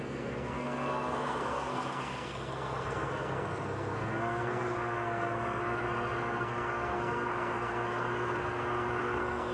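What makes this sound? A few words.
snowmobile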